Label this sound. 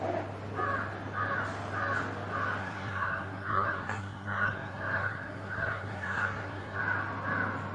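bird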